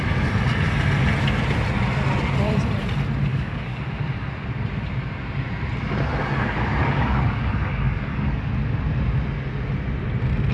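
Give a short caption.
Steady engine and road noise heard from inside a car's cabin while driving in traffic, with a faint murmur of indistinct voices.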